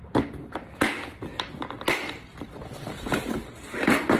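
Clear plastic tackle box full of lipless crankbaits being shut and handled: hard plastic clicks and knocks from the lid and snap latches. Three louder clacks come about a second apart, then a quicker run of small clicks that grows louder near the end.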